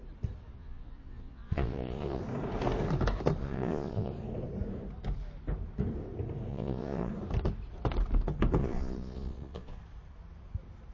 Stadtwald Köln - half pipe, skater
Skater at half pipe Stadtwaldrampe, city forest park Köln
(Sony PCM D50, Primo E172)